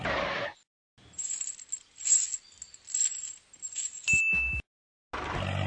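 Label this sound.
tractor engine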